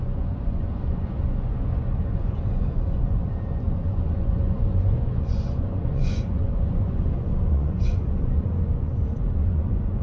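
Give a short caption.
Steady rumble of tyres and engine from inside a car travelling at highway speed, with a deeper hum rising and falling now and then.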